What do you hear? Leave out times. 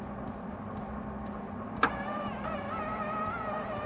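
MIG welder's wire-feed motor running in short bursts, feeding a newly loaded wire spool through the drive rolls.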